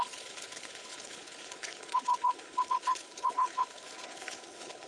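A shepherd whistling commands to a working sheepdog: short toots, all on the same pitch. A run ends right at the start, then come three quick groups of three toots from about two seconds in.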